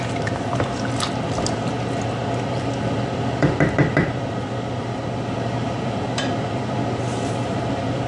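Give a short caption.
Wooden spoon stirring chicken pieces and beans in water inside a stainless steel pot, with wet squelching and scattered small clicks and scrapes.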